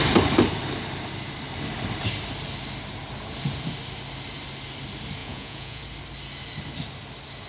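Two coupled PESA Link SA139 diesel multiple units pulling away after passing close by, their rumble fading steadily as the train recedes. About half a second in, a couple of sharp wheel clicks from the rail joints, and a thin high ring carries on through the fade.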